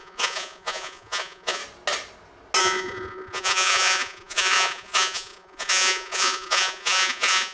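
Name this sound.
grater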